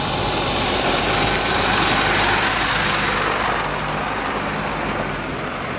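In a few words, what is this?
truck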